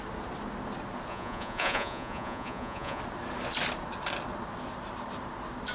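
A few light, sharp taps and rustles of a paper transfer sheet being handled and smoothed onto a heat press platen, at irregular moments, the loudest a little over one and a half seconds in.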